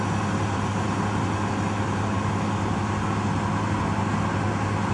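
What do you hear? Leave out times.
Tracked rice combine harvester running steadily and loud, engine and machinery at a constant speed while it unloads grain through its auger into a truck.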